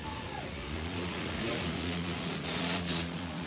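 Several demolition derby cars' engines revving hard and accelerating as the heat gets under way, a steady engine drone underneath with a surge of noise midway.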